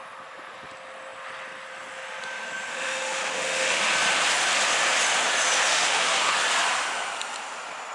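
ICE high-speed electric train passing at speed: a rush of wind and wheel-on-rail noise swells as it comes close, is loudest for a few seconds as it goes by, then fades. The sound breaks off abruptly near the end.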